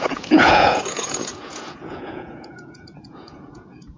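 A hooked silver trevally thrashing and splashing at the water's surface beside the landing net, loudest about half a second in and dying away by two seconds. Faint, quick clicks from the spinning reel follow near the end as line is wound in.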